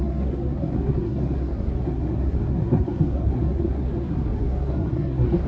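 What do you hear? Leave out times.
Iarnród Éireann 201 Class diesel locomotive no. 234, with its EMD 12-710 two-stroke V12 engine, running steadily: a continuous low rumble with a steady hum, heard from on board the train.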